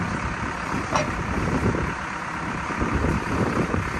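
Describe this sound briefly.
Caterpillar backhoe loader's diesel engine running under load as it pushes a big oak log.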